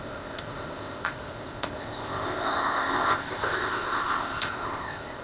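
Two sharp clicks, then a small power-supply cooling fan spins up into a whir, runs for about two seconds and winds down with a falling pitch. It is a test run of the fan while it is being balanced with plasticine weights on its blades, and it is still out of balance.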